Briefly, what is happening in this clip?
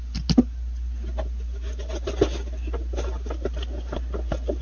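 Small hands handling and pressing cardboard.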